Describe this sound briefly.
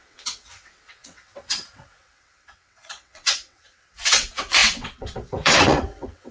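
Wooden trim boards and tools being knocked and set down on a workbench.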